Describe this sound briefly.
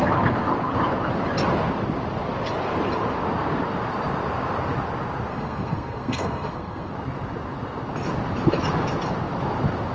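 A vehicle moving along a city street.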